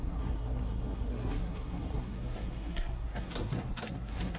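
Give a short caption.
Scrap metal being unloaded from a van and thrown onto a scrapyard pile: repeated metal clangs and bangs at irregular intervals over a steady low rumble.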